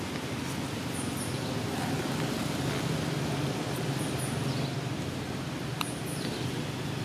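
Outdoor forest ambience: a steady low rumble with brief high chirps every second or two and one sharp click about five and a half seconds in.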